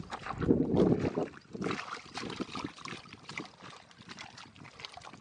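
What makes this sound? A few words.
mud splashing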